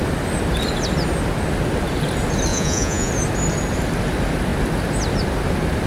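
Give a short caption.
River water running steadily over a stony bed, a constant even rush. Small birds chirp over it in short, high calls scattered through the whole stretch.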